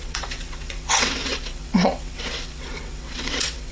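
A person chewing a bite of a Nutella B-ready wafer bar, with a few crisp, irregular crunches of the wafer shell.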